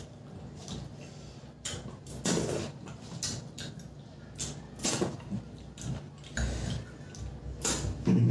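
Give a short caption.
Hands mixing rice and curry on steel plates and a spoon scraping and tapping a steel serving bowl, with mouth sounds of eating: irregular clicks, taps and scrapes.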